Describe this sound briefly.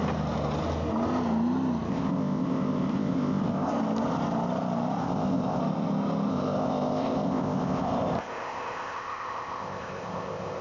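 Race trucks' engines revving hard close by, the pitch climbing and dropping.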